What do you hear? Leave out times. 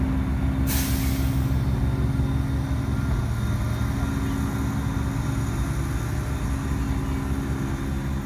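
Electric multiple-unit trains at a station platform. First comes a dense low rumble of a passing train.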